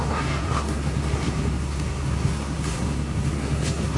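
A bus's diesel engine idling steadily, with a few short clicks along the way.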